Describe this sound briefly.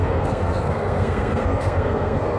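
A steady low engine drone that holds even throughout, with no distinct knocks or changes.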